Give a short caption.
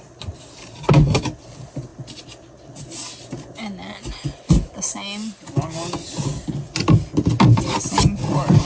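Laminated particleboard furniture panels being handled on a floor during flat-pack assembly: scattered knocks, clacks and scrapes of board on board.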